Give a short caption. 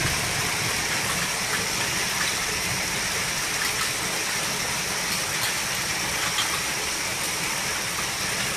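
Heavy downpour.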